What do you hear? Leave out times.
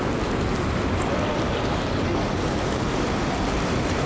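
Steady city street noise at night: a constant rushing hiss over a low rumble, with no single event standing out.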